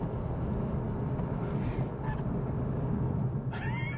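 Steady engine and road noise inside the cabin of a moving Toyota GR Yaris, and near the end a brief toot of its horn, a mild, unaggressive beep that is never going to upset anybody.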